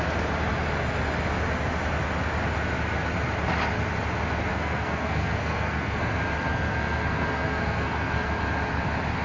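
Crawler tractor engines running steadily, a low rumble under an even noise. One short click about three and a half seconds in.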